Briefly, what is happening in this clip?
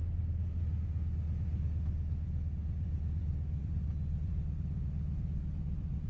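De Havilland Beaver floatplane's engine and propeller running with a steady low drone, heard from inside the cabin during a water landing.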